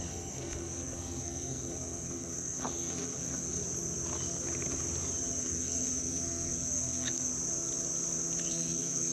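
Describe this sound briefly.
A steady insect chorus: a continuous high-pitched buzz held at one pitch throughout, over a low steady hum.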